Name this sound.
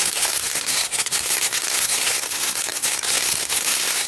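sparkler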